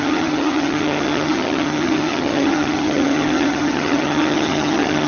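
Case 430 skid steer's engine running steadily a long way off, a faint, even hum.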